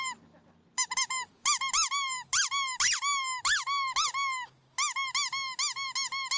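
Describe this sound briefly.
Squeaky rubber ring dog toy squeezed over and over, giving quick runs of high, honking squeaks with short pauses between the runs.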